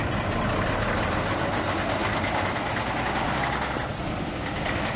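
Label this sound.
vehicle engine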